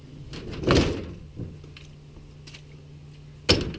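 Two dull thuds, one about a second in and a sharper one near the end, over a steady low hum.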